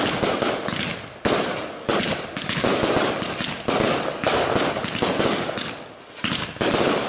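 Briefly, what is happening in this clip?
Fireworks display: a rapid, continuous barrage of aerial shell launches and bursts, bang after bang.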